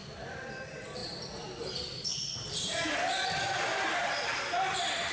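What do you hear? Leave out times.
Basketball game on a hardwood court in a large hall: the ball bouncing as it is dribbled, with players' and spectators' voices calling out throughout.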